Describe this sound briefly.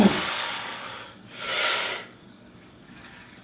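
A man breathing hard and sharply as he braces for a set of weighted dips.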